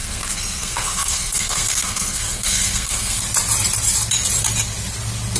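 Garlic-tomato chutney paste sizzling in hot oil in a small aluminium kadai, just thinned with water, with scattered sharp pops and clicks as a steel spoon stirs it. A steady low hum runs underneath.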